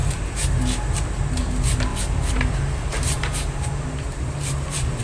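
Kitchen knife slicing raw peeled shallots held in the hand: a series of crisp, crunchy cuts, about two or three a second.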